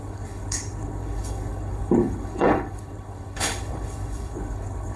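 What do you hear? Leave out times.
Metal spoon clinking and scraping against a ceramic plate as stir-fried luffa with egg is spooned onto rice: irregular sharp taps, a few quick runs of clinks, and a couple of duller knocks.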